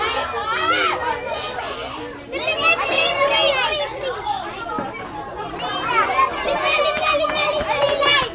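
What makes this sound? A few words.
children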